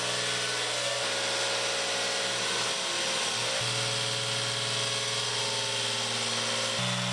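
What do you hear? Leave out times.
Bosch PST 65 corded jigsaw cutting through MDF board.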